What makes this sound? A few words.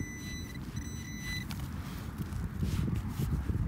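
pinpointer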